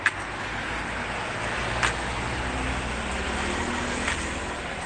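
Street traffic: a motor vehicle's low engine rumble swells about two seconds in and eases off near the end, with a couple of short sharp clicks.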